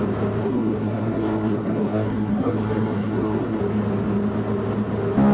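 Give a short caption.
Ship's horn of the liner RMS Empress of Canada (1960) sounding a long, steady low note over the hiss of an old recording.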